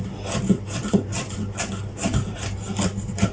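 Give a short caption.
Kitchen knife mincing garlic on a wooden cutting board: quick, irregular chopping knocks of the blade on the board, with some scraping as the garlic is gathered and chopped again.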